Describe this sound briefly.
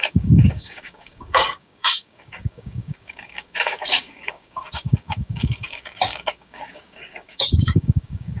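Small sewing detail scissors snipping printed paper in short, quick cuts, with the paper rustling as it is turned. A few low thumps come in between the snips.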